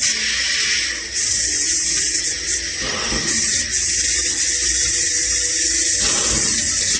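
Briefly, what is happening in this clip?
A steady rushing hiss.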